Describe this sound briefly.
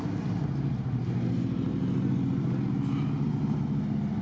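Street traffic: motor vehicles driving past, with a motorcycle engine running on the road.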